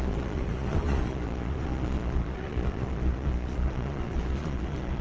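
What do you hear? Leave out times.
Interior of an R142A New York subway car running on the rails: a steady low rumble of wheels and running gear.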